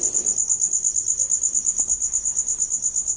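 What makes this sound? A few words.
cricket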